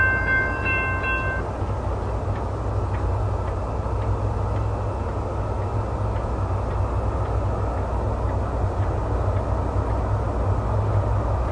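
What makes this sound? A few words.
crossing bell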